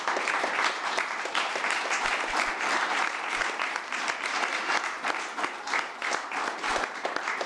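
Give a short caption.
A crowd applauding steadily.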